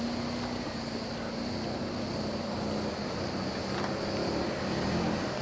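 Steady open-air noise with the low hum of a boat engine running and a constant high-pitched hiss.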